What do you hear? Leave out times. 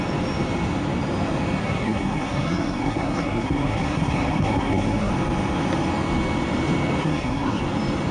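Wirtgen asphalt cold milling machine running and grinding up road pavement.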